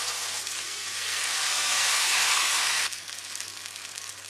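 Appam batter sizzling in a hot non-stick pan as it is poured in; the hiss swells, then cuts off suddenly about three seconds in to a quieter sizzle with faint crackling as bubbles form in the batter.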